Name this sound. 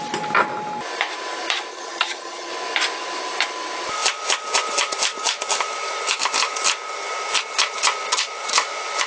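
knife chopping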